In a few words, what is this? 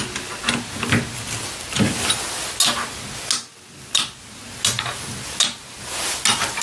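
lathe chuck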